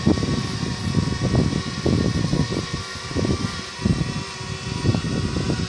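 Small toy quadcopter hovering, its propellers whirring steadily while it carries a paper cup, with uneven low rumbling through the sound.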